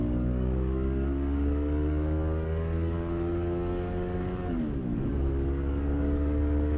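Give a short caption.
Sportbike engine pulling hard on the road, heard from the bike itself.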